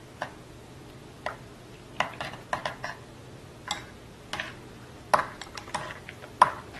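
Metal spoon clinking and scraping against a ceramic bowl while stirring a creamy mixture: irregular light clicks, a few at first, then more frequent from about a third of the way in.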